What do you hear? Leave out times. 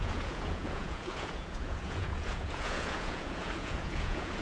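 Wind buffeting the microphone over the rush and splash of water along the hull of a sailing yacht under way, swelling now and then as the boat meets the waves.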